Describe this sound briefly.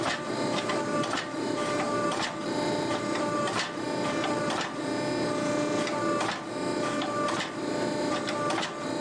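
Forging press running with a steady hum and a held whine.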